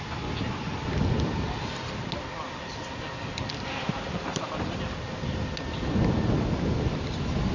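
Low wind rumble on the microphone with faint voices under it, and a few sharp knocks, the loudest about two and a half and nearly four and a half seconds in.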